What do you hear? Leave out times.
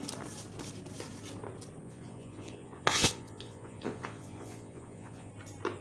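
Handling noises: a few sharp clicks and knocks.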